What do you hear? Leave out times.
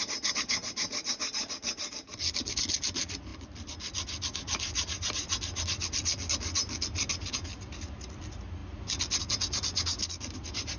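Half-round hand file rasping back and forth in the intake port of a two-stroke engine cylinder, rounding off the port's square corners for porting. The scraping strokes run steadily.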